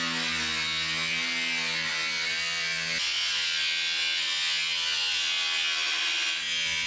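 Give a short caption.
Cordless angle grinder with a cut-off disc cutting thin sheet metal: a steady motor whine with a grinding hiss over it, the pitch shifting slightly as the disc bites.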